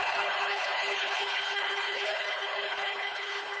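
A huge outdoor crowd cheering and shouting in response to a rally speech line, a continuous wash of voices that slowly dies down, with one steady held tone running through it.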